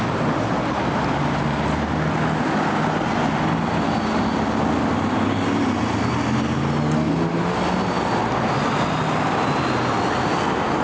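Steady city road traffic: cars and buses running past, with low engine notes that rise and fall as vehicles go by.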